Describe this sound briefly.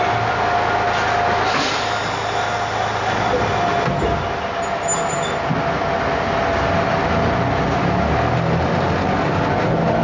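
Level-crossing alarm ringing steadily while the train stands.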